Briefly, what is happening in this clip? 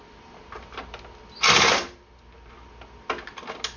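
Cordless power tool driving in a lower-fairing mounting bolt.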